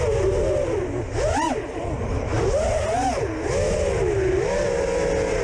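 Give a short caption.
Brushless motors and propellers of a 6-inch FPV racing quadcopter, heard from its onboard camera: a whine that rises and falls sharply with each throttle punch, over wind rumble.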